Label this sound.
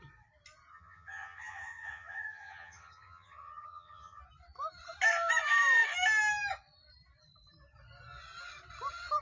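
chicken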